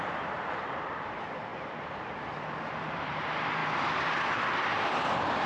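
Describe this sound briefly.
Vehicles driving by.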